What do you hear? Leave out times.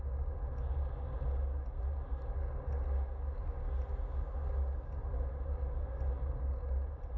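Wind rushing over a bicycle-mounted action camera's microphone together with the tyres rolling on asphalt, as a road bike rides at speed.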